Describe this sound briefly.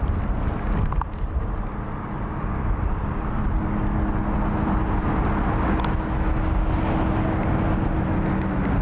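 Steady freeway traffic noise, a continuous low roar with a faint engine hum.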